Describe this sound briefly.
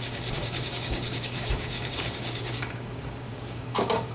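Small bristle brush scrubbing flux cleaner over freshly soldered connector joints on a circuit board.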